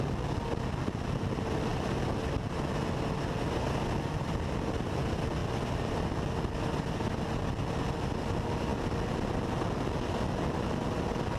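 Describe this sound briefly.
Motorcycle cruising at steady highway speed: a heavy rush of wind and road noise over the microphone, with a steady engine note underneath that drifts slightly in pitch.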